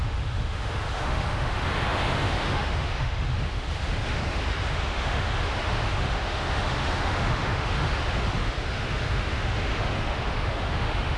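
Surf breaking and washing up the beach, with wind buffeting the microphone in a constant low rumble. The wash swells about one and a half seconds in.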